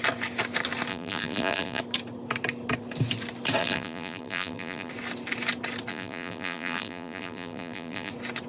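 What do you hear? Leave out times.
Paper banknotes being counted by hand: irregular crisp flicks, snaps and rustles of bills.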